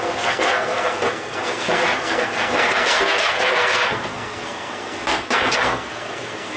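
Pots and pans clattering and knocking against each other as someone rummages through a lower kitchen cabinet, with two sharper knocks about five seconds in.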